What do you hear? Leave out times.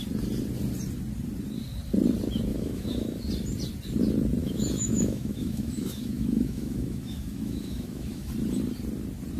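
Domestic cat growling low over a mouse it has caught, a rough rumble that swells and eases unevenly.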